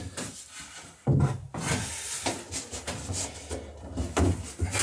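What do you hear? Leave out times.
Scattered wooden knocks and rubbing as someone moves about inside a wooden dory hull under construction, handling the planking and gunwale.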